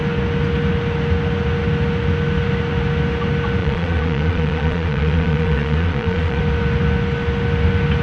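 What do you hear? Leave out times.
Jet airliner cabin noise while taxiing after landing: a steady low rumble with a constant whine held on one pitch.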